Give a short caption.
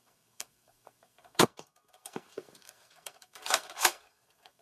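A Nerf Mega foam-dart blaster firing.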